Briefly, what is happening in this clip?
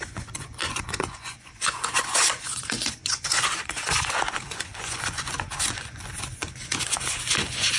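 Close-up paper sounds: stickers peeled from their backing with tweezers and paper rustled and pressed into a journal, in on-and-off bursts of crackly rustling with small clicks.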